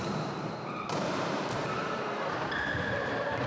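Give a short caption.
Futsal being played in a large echoing sports hall: the ball thudding off players' feet and the wooden floor, a few sudden knocks standing out over the hall's background noise.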